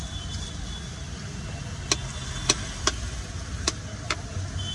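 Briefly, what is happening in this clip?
Steady street-traffic rumble.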